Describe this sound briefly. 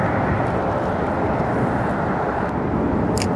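Steady rumble of road traffic on the bridge overhead.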